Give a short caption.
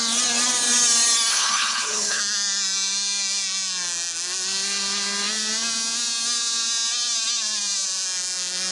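Zenoah two-stroke petrol engine of a radio-controlled racing boat running at speed, its pitch rising and falling again and again as the boat runs past and turns, with hiss from the hull and spray.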